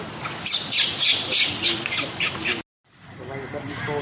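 A baby macaque screaming in short, shrill squeals, about four a second, while young monkeys hold it down. The squeals cut off suddenly near the end, and faint whimpers follow.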